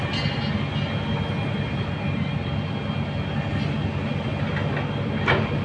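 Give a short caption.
Kobelco hydraulic excavator's diesel engine running steadily under load while it digs.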